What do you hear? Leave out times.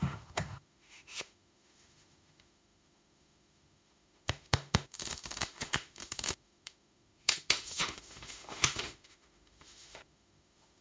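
Cardboard and paper packaging of a smartphone box being handled: lid and inner tray lifted out and set down, paper sleeves slid and torn. The taps, clicks and rustling come in several bursts, with quiet between them.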